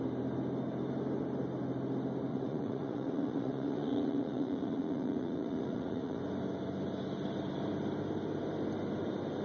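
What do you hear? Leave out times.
Car engine and road noise heard from inside a moving car: a steady low engine hum with tyre rumble.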